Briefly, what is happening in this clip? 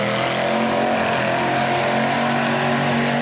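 Lifted mud truck's engine held at high revs as the truck churns through a mud pit, with spinning tyres throwing a steady spray of mud.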